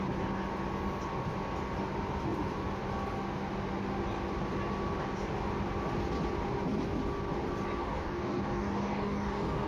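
Interior running sound of a Tobu 10030 series field-chopper electric train, heard from inside the passenger car: a steady rumble of wheels and running gear with constant electrical hum tones.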